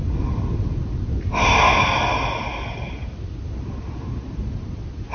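Two faint, slow breaths, probably sighing exhales. One starts about a second in and lasts more than a second; another starts near the end.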